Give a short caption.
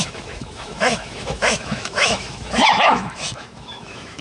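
Puppies playing, with short barks and yips.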